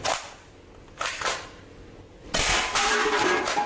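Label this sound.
toy pistol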